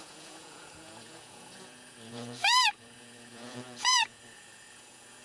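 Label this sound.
deer call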